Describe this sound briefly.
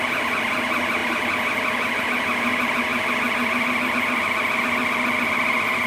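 Rostock Max V2 delta 3D printer running a print: its stepper motors give a steady whine in several held tones as the print head moves over the bed.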